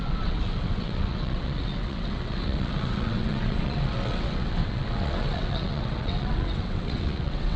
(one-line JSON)
{"title": "西文祖師廟, Magong City - In the temple square", "date": "2014-10-21 19:50:00", "description": "In the temple square", "latitude": "23.57", "longitude": "119.58", "altitude": "9", "timezone": "Asia/Taipei"}